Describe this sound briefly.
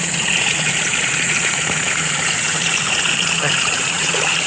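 Water trickling and running steadily through a small channel and a wet mesh net.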